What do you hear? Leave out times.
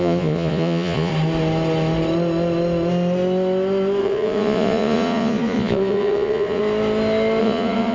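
Renault Clio Cup race car's four-cylinder engine heard from inside the cockpit, accelerating hard through the gears.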